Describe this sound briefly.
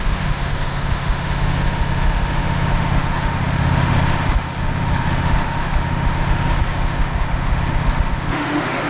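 Wood-Mizer LT15 bandsaw mill sawing through a pine log.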